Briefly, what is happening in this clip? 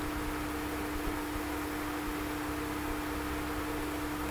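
Steady background hum and hiss with no speech: one constant droning tone over a low rumble, unchanging throughout.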